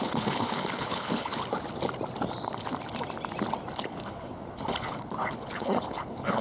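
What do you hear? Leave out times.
Domestic ducks dabbling and splashing with their bills in a shallow plastic kiddie pool.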